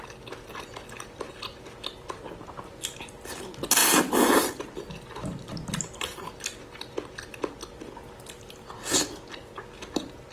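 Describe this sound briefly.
Close-miked eating of saucy octopus tentacles.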